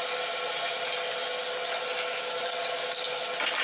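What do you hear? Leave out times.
MIG welding on a steel box-section frame.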